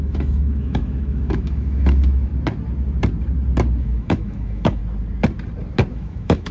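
Honour guards' boots striking the pavement in an even march step, about two sharp steps a second, about a dozen in all, stopping near the end. A low rumble runs underneath during the first half.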